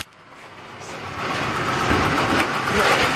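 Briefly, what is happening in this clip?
Car engine idling in neutral with the clutch released, with a bearing-like noise that the owner suspects comes from the transmission, a bad bearing or gear, because it goes away when the clutch is pressed.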